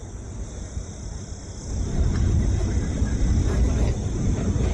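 Insects droning steadily in a high pitch. About two seconds in, a low rumble grows beneath it.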